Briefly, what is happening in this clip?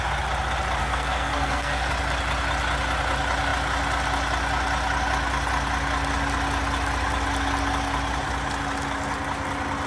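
Diesel engine of a drywall delivery boom truck running steadily while its crane lifts drywall, a continuous hum with a constant pitch.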